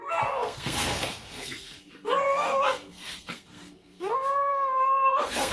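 A cat yowling three times in drawn-out calls, the last the longest and held steady. Bursts of hissing come with the first call and just after the last.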